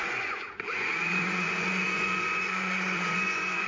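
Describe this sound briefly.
Chainsaw with a narrow carving bar running at full speed while it cuts into a small log, rounding out the head of an owl carving.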